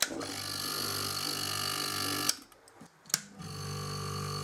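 Air-conditioner compressor in a chipboard enclosure, switched on with a rocker-switch click and running with a steady electric hum. It cuts off suddenly after about two seconds, then clicks on and runs again.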